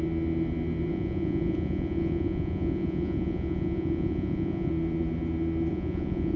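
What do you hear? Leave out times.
Cabin noise inside a Boeing 737-800 from its CFM56-7B engines: a loud, steady drone with a strong low hum that wavers slightly in strength and a thin steady whine above it.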